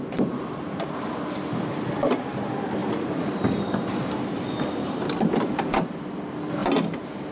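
Car assembly line noise: a steady machine hum with irregular sharp clicks and knocks as gloved hands press parts and hoses into place in an engine bay.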